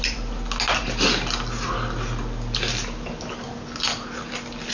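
Seafood boil being eaten by hand at close range: wet, saucy squishing and chewing with several sharp clicks and cracks of shell.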